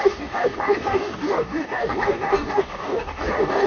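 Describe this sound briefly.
Several Tibetan mastiffs barking and yelping over and over, many short calls overlapping.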